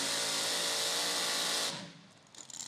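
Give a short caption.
Supercharged engine of a super modified two-wheel-drive pulling truck running at full throttle under load as it drags the weight-transfer sled, its pitch wavering up and down.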